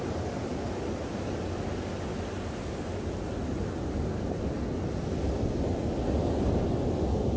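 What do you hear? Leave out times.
Ocean surf breaking on a sandy beach.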